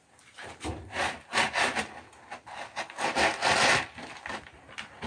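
A kitten scratching and digging in pellet cat litter in a plastic litter box, an uneven run of quick scraping strokes that grows loudest about two thirds through; it is digging out a spot to pee.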